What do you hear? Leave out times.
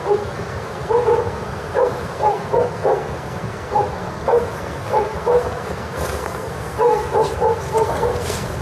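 A dog barking repeatedly in short, irregular runs of barks, over a steady low background rumble.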